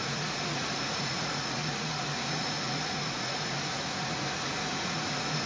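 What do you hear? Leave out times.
Roomba i7's auto-empty dock (Clean Base) running its suction motor to empty the robot's bin: a loud rushing with a steady high whine.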